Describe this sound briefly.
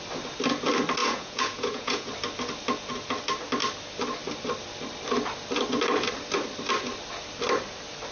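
Chinchilla gnawing on its wooden house: irregular sharp clicks and scrapes of teeth on wood, coming in small clusters.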